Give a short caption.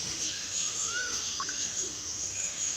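Birds calling in the background over a steady low hiss.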